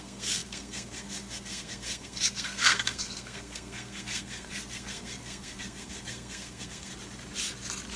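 Red wax crayon rubbing on paper in quick repeated strokes as feathers are coloured in, a faint scratchy sound with one firmer stroke about two and a half seconds in.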